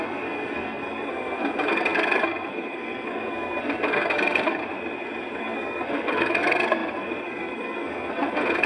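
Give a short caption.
Digitrains sound file for a Class 37's English Electric diesel engine, idling through its cold-start sequence, played through the model's large speaker.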